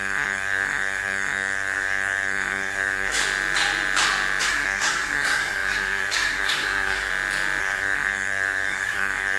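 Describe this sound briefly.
A steady electrical hum and buzz.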